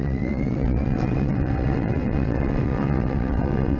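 Airbus A320's jet engines spooling up for takeoff, heard from inside the cabin: a whine that rises in pitch over the first second and a half above a loud, growing low rumble, which then holds steady.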